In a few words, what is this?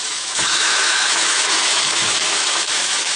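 frying meat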